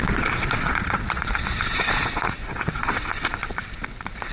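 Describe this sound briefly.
Skis sliding and scraping over groomed snow, with wind noise on the microphone.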